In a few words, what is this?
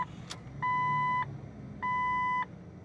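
car engine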